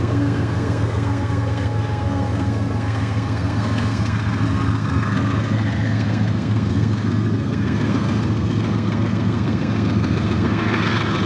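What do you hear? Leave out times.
BNSF diesel locomotive running at the rear of a coal train as it passes, with the coal hopper cars rolling over the rails and a steady low engine hum.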